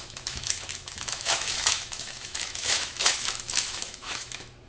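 Foil wrapper of a trading card pack being torn open and crinkled by hand: an irregular run of crackles that dies away near the end.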